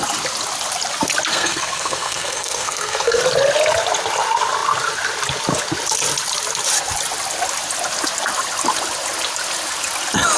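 Water trickling steadily from a spout into a bamboo tube, with a faint pitch rising about three to five seconds in as the tube fills. Small clicks of handling run through it, and a short knock comes near the end.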